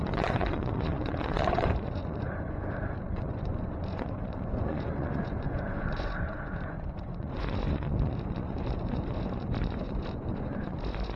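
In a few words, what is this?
bicycle ride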